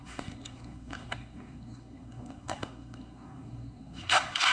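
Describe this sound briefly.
Light taps and clicks of a cardboard phone box and its inner trays being handled.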